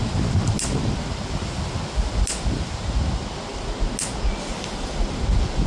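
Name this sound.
lighter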